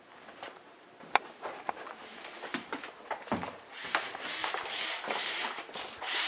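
Footsteps and a few light knocks, then, from about halfway through, rhythmic rasping strokes of a tool working wood, about two a second.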